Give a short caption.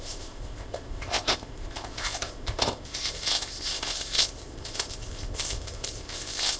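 Trading-card box and foil packs being unwrapped and torn open by hand: irregular crinkling and rustling of plastic and foil, with scattered sharp clicks, a few of them louder.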